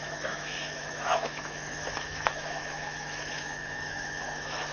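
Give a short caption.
African elephants drinking at a waterhole: scattered splashes, dribbles and pours of water as they draw it up with their trunks, over a steady, high-pitched night chorus of frogs and insects.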